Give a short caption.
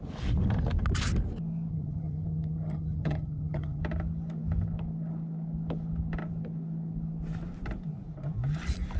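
A few sharp clicks and knocks.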